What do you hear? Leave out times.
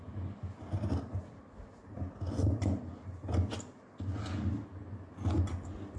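Large steel tailor's scissors cutting cloth in irregular snips, with the blades clicking and the fabric rustling as it is handled and smoothed on the table.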